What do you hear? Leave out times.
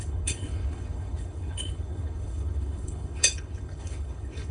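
Metal fork clinking and scraping against a plate a few times while eating.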